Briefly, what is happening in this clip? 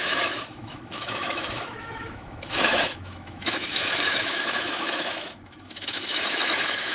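A long-handled turning tool cuts into a large red-wood log spinning on a big wood lathe, making a scraping, tearing noise as shavings peel off.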